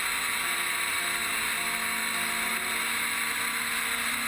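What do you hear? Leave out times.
A Legend race car's Yamaha motorcycle engine running steadily under a light, even throttle, heard from inside the cockpit over road and wind noise.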